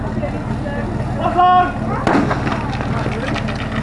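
A single shouted starting command, then one sharp starting-pistol shot about two seconds in that sends a firefighting-sport team off on its fire-attack run, over steady spectator chatter.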